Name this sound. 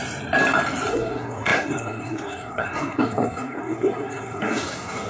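spatula on pot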